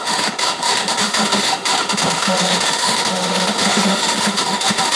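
Blender running with 3/4-inch steel ball bearings in the jar: a loud, continuous rattling clatter of the balls knocking against the jar and blade over the hum of the motor.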